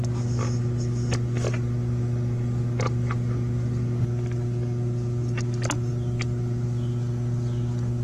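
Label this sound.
cable handling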